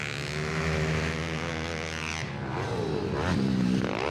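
Pit bike engines racing, their pitch rising and falling as the riders work the throttle, with a sharp rev-up near the end.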